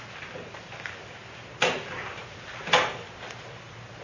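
Two sharp knocks a little over a second apart, the second the louder, from objects being handled on a lectern, over quiet room tone.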